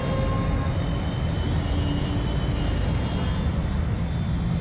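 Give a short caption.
Steady low rumble of city traffic.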